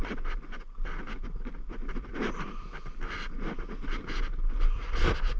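Footsteps crunching over dry, tilled soil and crop stubble in an irregular walking rhythm, with a low wind rumble on the microphone.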